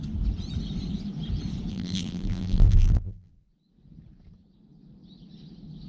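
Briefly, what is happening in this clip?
Birds chirping rapidly and continuously over a steady low background rumble, with a few sharp clicks.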